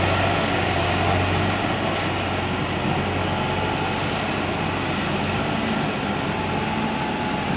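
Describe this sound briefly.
Kaiser S2 spider excavator's diesel engine running steadily under load while its hydraulics work the boom and swing the upper body.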